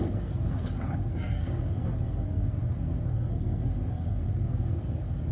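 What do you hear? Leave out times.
Steady low mechanical hum of room machinery, such as a refrigerator or ventilation.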